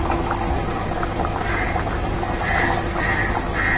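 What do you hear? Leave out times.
Thick kurma gravy simmering in a clay pot, a faint steady bubbling.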